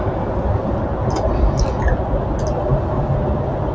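A few faint clicks of a computer mouse, spaced over about a second and a half, over near-silent room tone.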